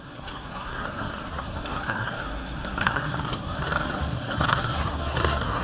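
Wind buffeting the microphone outdoors, a low rumble that grows steadily louder, with faint hissy outdoor noise above it.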